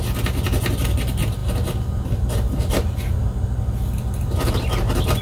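Fingers pinching and rubbing glue into the ends of a crossbow string on cardboard: light rubbing and scraping with many small ticks, over a steady low hum.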